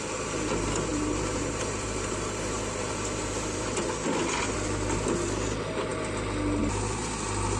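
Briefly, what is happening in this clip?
JCB 3DX backhoe loader's diesel engine running steadily while the backhoe digs, with a few short sharp knocks here and there.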